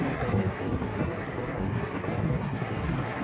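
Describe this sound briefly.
Wind rushing over the microphone of a rider on a moving e-bike, a steady loud rush with road and traffic noise underneath.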